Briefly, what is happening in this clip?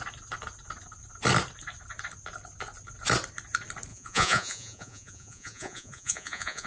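Maltese mix dog in a grand mal epileptic seizure.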